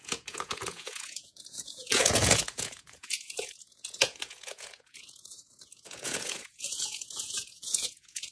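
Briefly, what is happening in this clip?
Plastic shrink wrap being torn and peeled off a spiral-bound planner, crinkling in short irregular bursts with pauses between them.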